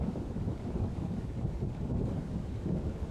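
A low, uneven rumble.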